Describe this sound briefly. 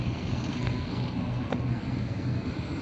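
Distant airliner engines: a steady low rumble with a fainter hiss above it, from a twin turboprop on the runway and a jet airliner on approach.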